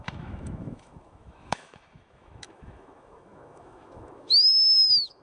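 A gundog whistle blown in one long, high, steady blast of just under a second, about four and a half seconds in, its pitch dropping as it stops. Earlier there is a short burst of low rumble and a few sharp cracks.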